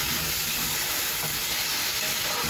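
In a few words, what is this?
frying food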